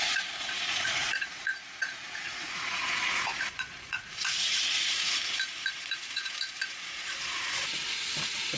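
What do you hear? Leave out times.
Tofu cubes sizzling in oil in a square frying pan, with metal tongs clicking against the pan as the cubes are turned.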